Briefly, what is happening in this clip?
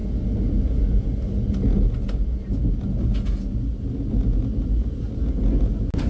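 Low, steady rumble of a passenger train running, heard from inside the carriage, with occasional short clicks and knocks.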